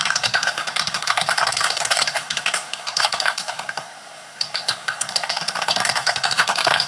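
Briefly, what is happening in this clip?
Fast typing on a low-profile computer keyboard.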